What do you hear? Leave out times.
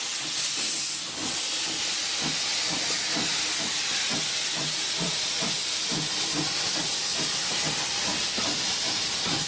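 LBSCR E4 0-6-2T steam tank locomotive B473 'Birch Grove' hissing loudly as steam blows from its open cylinder drain cocks while it works its train.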